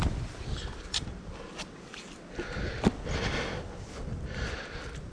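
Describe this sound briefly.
A hiker's footsteps and scuffs while scrambling over rough rock, with scattered sharp clicks and scrapes.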